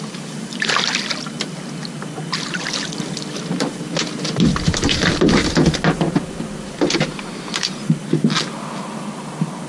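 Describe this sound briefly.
A sea bass splashing at the surface beside the boat.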